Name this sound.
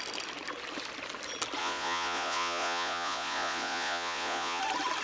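fishing reel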